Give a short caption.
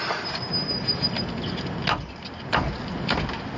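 A socket wrench and metal tools clicking and clinking while being worked on the differential's 18 mm plug. The small sharp clicks come scattered throughout.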